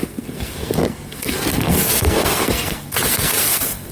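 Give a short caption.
Plastic wrap and foam packing being handled in a cardboard box: irregular crinkling, rustling and scraping that comes and goes in bursts.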